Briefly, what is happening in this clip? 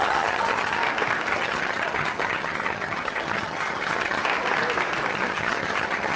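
Audience applauding.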